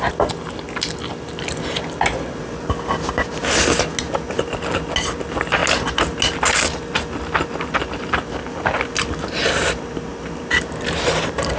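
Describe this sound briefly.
Eating spicy stir-fried instant noodles: chewing and biting, with utensils clicking and clinking against the bowl again and again.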